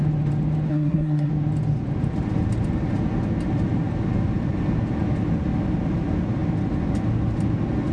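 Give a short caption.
Cabin noise inside a Boeing 747-400 during takeoff and initial climb: a steady loud roar of the four turbofan engines at high power with a low hum.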